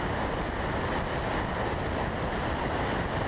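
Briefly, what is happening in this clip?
Car driven at track speed, heard from a roof-mounted camera: heavy wind rush over the microphone, with engine and tyre noise beneath, loud and steady throughout.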